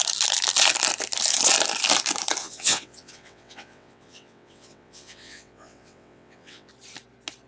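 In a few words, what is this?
card pack wrapper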